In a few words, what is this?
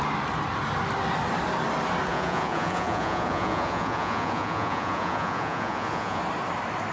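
door latch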